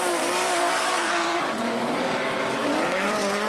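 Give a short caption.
Several autocross buggy engines revving high and dropping again and again, overlapping, as the cars accelerate and lift through the corners of a dirt track.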